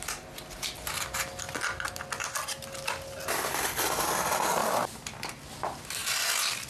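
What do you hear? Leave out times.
Box cutter slicing through corrugated cardboard in several long scraping strokes, with scattered clicks and knocks as the cardboard and ruler are handled.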